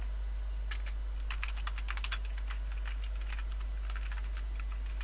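Typing on a computer keyboard: a run of quick keystrokes starting about half a second in and a shorter run about three and a half seconds in, over a faint steady low hum.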